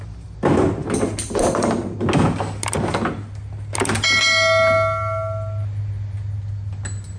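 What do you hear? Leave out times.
Metal hand tools and a tool case being handled: a quick run of knocks and clatters.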